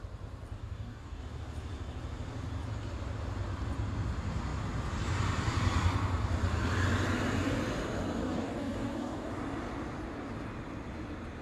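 A vehicle passing by: its sound swells to a peak about halfway through and then fades away, over a steady low rumble.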